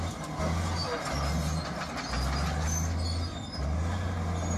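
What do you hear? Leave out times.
Heavy diesel earthmoving machine running under load, its low engine note dipping and breaking off several times.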